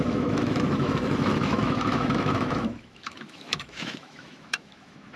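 1957 Kiekhaefer Mercury MK75 six-cylinder two-stroke outboard running steadily, then cutting off abruptly about three seconds in. What remains is much quieter, with a few sharp clicks.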